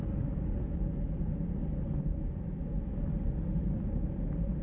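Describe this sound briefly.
Steady wind rush on an action camera's microphone, with road-bike tyres hissing on wet asphalt as the camera moves with a pack of cyclists.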